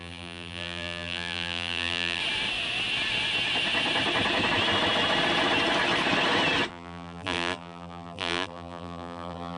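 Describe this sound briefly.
Cordless drill turning an adjustable hole cutter through a rubber mat.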